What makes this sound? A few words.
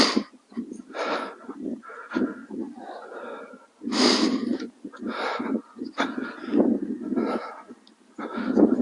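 footsteps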